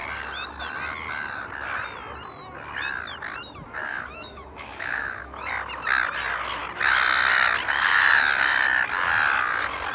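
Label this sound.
gull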